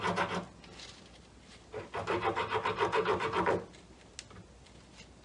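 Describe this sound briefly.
A rat-tail file rasping back and forth across a small molded cap, cutting a shallow groove.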